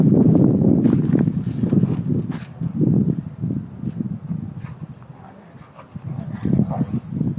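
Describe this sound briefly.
Dogs play-growling.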